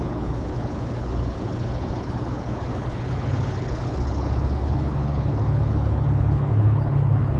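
Distant diesel locomotives of an approaching freight train, a low steady engine drone that grows louder from about halfway through.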